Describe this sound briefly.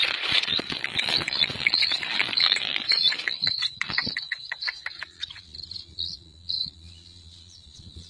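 Black francolin chicks peeping.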